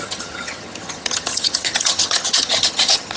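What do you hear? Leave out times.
A Pokémon booster pack wrapper being handled and cut open with scissors: irregular bunches of crisp crinkling crackles and snips, with short quiet gaps between them.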